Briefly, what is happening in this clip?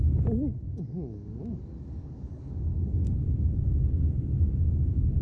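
Wind buffeting the microphone.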